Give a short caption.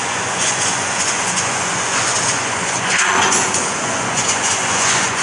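CNC laser cutting machine running as it cuts a decorative grill pattern in sheet steel.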